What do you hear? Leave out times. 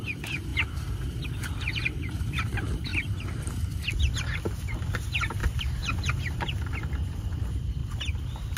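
A flock of young Cornish cross broiler chickens peeping and cheeping: many short, high chirps overlapping all through, over a steady low rumble.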